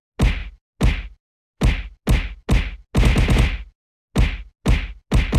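A run of loud, sharp whacks, about fifteen in all, each dying away in about a third of a second, mostly spaced half a second apart with a quick burst of five or so just past the middle.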